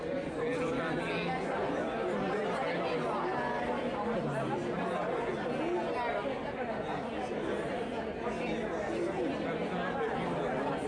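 Many people talking at once in a large room, several conversations overlapping into a steady chatter with no single voice standing out.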